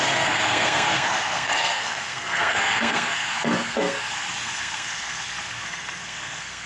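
Hot dark caramel sizzling and hissing in a non-stick pan just after a splash of water is poured in to thin it, loudest at first and then fading steadily. A silicone spatula stirs through it, with a few short stirring strokes a little past the middle.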